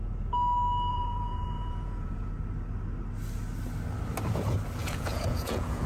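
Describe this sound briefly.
Inside the cabin of a 2003 BMW 530i, its straight-six engine idling as a low steady hum.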